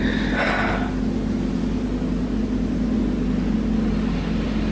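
Steady low mechanical hum in a small tiled room, with a short rustle of a cotton towel being lifted from a rack about half a second in and a small sharp click near the end.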